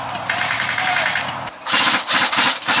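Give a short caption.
Airsoft M4-style rifles firing a series of rapid full-auto bursts, each a fast even rattle.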